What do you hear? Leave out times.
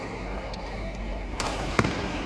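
Badminton rally: sharp racket hits on a shuttlecock, four of them, with sports shoes squeaking briefly on the court floor.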